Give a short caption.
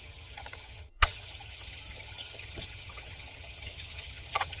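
Outdoor ambience with a steady high-pitched drone and scattered knocks and taps.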